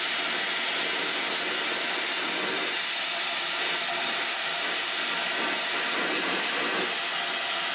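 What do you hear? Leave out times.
Plasma cutter torch hissing steadily as it cuts through rusted sheet-steel car floor pan.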